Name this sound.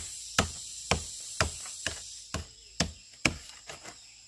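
chopping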